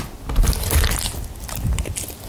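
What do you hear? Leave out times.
Clear slime mixed with small plastic star beads being kneaded, stretched and pressed by hand: irregular sticky crackles, pops and clicks.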